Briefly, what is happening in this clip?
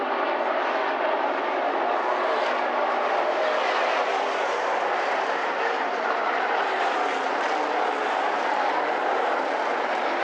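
V8 engines of dirt-track modified race cars running around the oval: a steady, continuous drone of several engines blended together.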